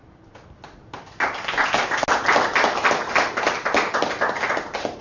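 A small audience applauding: a few scattered claps at first, then brisk clapping from about one and a half seconds in that stops abruptly just before the end.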